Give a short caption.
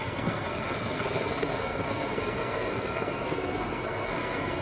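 Handheld gas soldering torch burning with a steady rushing hiss as copper elbow fittings are heated and soldered. A faint whistling tone in it changes pitch a few times as the flame is moved.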